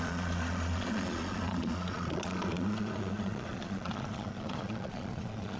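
OO gauge model train running slowly on the track: a steady low motor hum with irregular small clicks as the wheels cross rail joints and points.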